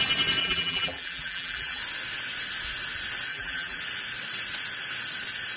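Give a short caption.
Steady hiss of rain falling in a forest.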